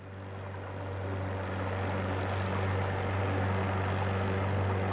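Motorboat engine running steadily: a low engine drone with hiss over it, fading in over the first couple of seconds and then holding level.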